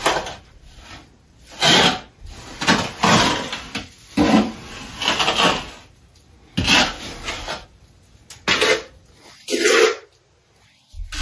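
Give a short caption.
Hand trowel scraping glass-tile thinset mortar onto a wall and smoothing it, a run of uneven strokes with short pauses between them.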